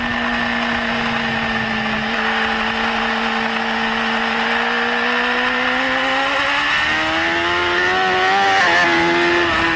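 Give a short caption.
BMW S1000RR's inline-four engine at race pace, heard from on the bike.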